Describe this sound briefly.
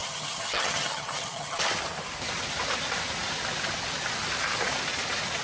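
Wood being chopped with a blade.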